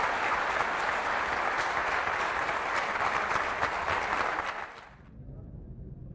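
Audience applause from a packed auditorium. It breaks off about four and a half seconds in, leaving a faint low hum.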